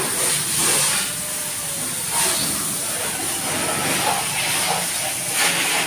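Steady hiss of water spray at a car wash, with a wash mitt rubbing over a soapy van body in a few strokes.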